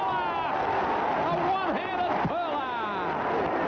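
A male radio commentator shouting excitedly in high-pitched, wavering calls over steady crowd noise.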